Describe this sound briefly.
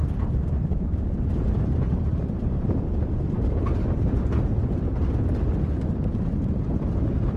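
A car driving, heard as a steady low rumble of engine and tyre noise with scattered light ticks and rattles.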